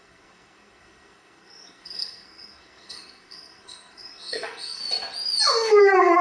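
Flatdoodle (flat-coated retriever–poodle cross) whining in short high-pitched whimpers, then breaking into a loud howl about five and a half seconds in that dips at its start and then holds steady. He is complaining at being left behind.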